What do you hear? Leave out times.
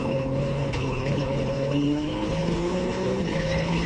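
Porsche 911 GT3 Cup race car's flat-six engine heard from inside the cabin, revving up and down as the car accelerates, brakes and changes gear around the circuit.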